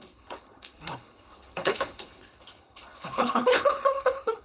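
Forks and spoons clicking against plates and bowls. Then, about three seconds in, a person lets out a run of short, pitched whimpering vocal sounds for over a second, reacting to the burn of spicy noodles.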